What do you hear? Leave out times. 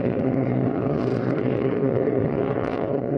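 Lockheed Martin F-22 Raptor in flight, its twin Pratt & Whitney F119 turbofan engines making a loud, steady jet noise that holds at an even level.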